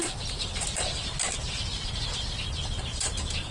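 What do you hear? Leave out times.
Scattered clicks, knocks and plastic rustling as a baby rocking chair's tubular frame and plastic fittings are handled and fitted together.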